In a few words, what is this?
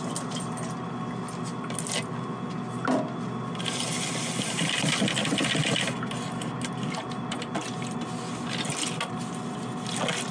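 pouring glaze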